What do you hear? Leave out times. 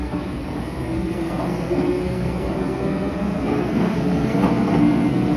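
Meitetsu 6500 series electric train pulling out of a station, its motors and wheels growing louder as it gathers speed past the platform, with occasional wheel clacks over rail joints.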